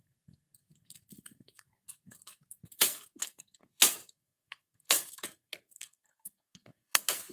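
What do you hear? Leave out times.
Dry bamboo twigs and branches snapping as they are pulled and broken by hand.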